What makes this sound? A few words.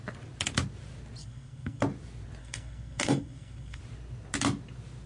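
clicks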